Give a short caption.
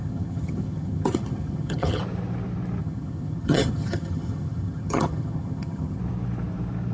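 Kitchen knife cutting through a lemon, with several short sharp knocks as the blade and lemon strike the board.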